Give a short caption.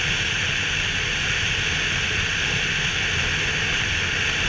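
Steady wind rush over a helmet-mounted camera, with a BMW R 1200 GS boxer-twin engine running evenly underneath at cruising speed.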